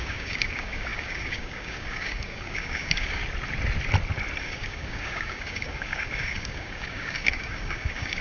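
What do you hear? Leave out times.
Kayak paddle blades dipping and splashing with each stroke over a steady rush of river water along the hull, heard through a helmet-mounted camera.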